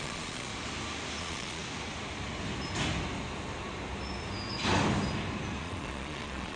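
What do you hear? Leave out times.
Heavy diesel machinery of a container yard running steadily: container trucks and a rubber-tyred gantry crane.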